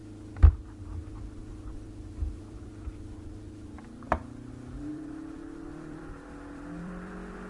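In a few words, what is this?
machine hum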